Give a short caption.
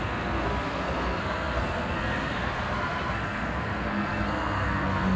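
Steady traffic noise of a multi-lane expressway.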